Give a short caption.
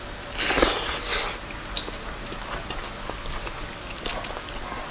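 Close-miked mukbang chewing: a person eating chicken adobo and rice by hand, with many small wet mouth clicks and smacks.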